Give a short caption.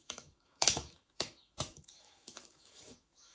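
A run of irregular clicks and knocks as breakfast things are handled on the table, a milk carton set down beside a glass bowl of muesli.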